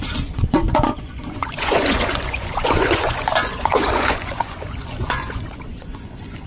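Shallow water sloshing and splashing as people wade knee-deep through it, in uneven spells, strongest in the first half. A couple of sharp knocks about half a second in.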